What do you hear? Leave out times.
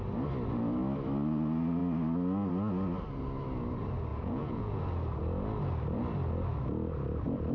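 Yamaha YZ250FX's single-cylinder four-stroke engine revving hard under racing load. Its pitch climbs and drops again and again as the throttle is worked and the gears change. The sound is picked up close by a camera mounted on the bike's front fender.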